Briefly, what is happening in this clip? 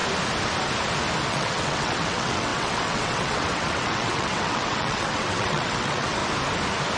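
Steady rush of a waterfall pouring down a rock face into a pool.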